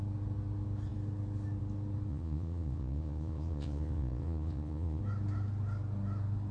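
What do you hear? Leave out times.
Steady low machine hum, like a motor or engine running, with a few faint clicks.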